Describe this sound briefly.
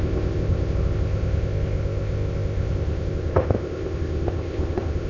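Boat engine running steadily under way, a loud low drone, with water rushing past the hull in rough seas.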